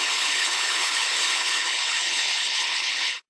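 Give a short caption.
A short click.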